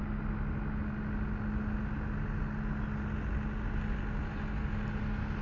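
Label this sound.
motor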